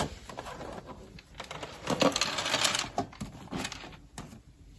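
Hands handling a plastic automatic pet feeder and its stainless steel food bowl: a run of knocks, clicks and rattles, loudest about two to three seconds in.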